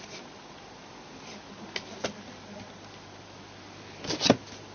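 Handling noise from cardboard firework tubes and packets: a few light clicks and taps as they are turned and moved in the hand, then a louder short clatter of knocks about four and a half seconds in.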